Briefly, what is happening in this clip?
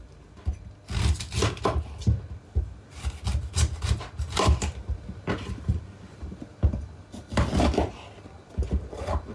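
Kitchen knife cutting fennel and bell peppers on a plastic cutting board.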